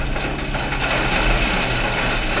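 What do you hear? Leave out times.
Victory Sweepers E600 battery-powered tow-behind sweeper at work on asphalt: its rotating brushes scrub the pavement and sweep up debris, with a steady hum under a loud hiss of bristles and rolling wheels.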